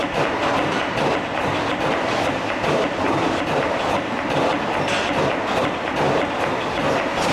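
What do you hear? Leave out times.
Laub/Hunt inline filling machine running, with eight fill heads over a conveyor of cartons.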